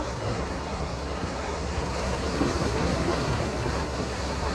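Small sea waves washing steadily against the rocks of a stone jetty.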